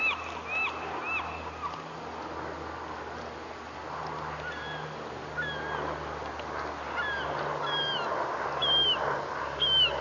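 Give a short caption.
Birds calling.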